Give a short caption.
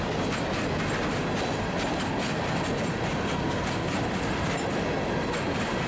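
Freight train of open-top hopper cars rolling past: steady rumble of steel wheels on the rails with a continuous clickety-clack of wheels over rail joints.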